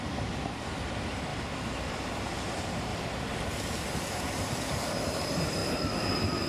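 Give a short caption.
Modern low-floor electric tram rolling in and passing close by on its rails.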